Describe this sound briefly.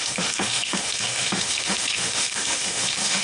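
Eggs frying in bubbling butter in a nonstick skillet: a steady sizzle dotted with many quick pops and crackles.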